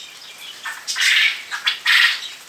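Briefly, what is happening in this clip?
Aviary birds chirping and calling.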